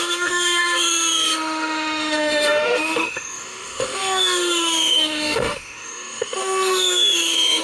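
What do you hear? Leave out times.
Corded Dremel-style rotary tool grinding out a hole in a car's plastic center-console trim: a high, steady whine that sags in pitch each time it is pressed into the plastic and recovers.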